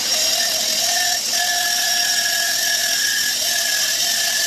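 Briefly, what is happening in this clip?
Shopsmith bandsaw with a half-inch blade running and cutting through a wooden blank: a loud, steady machine noise with a high whine that comes and goes.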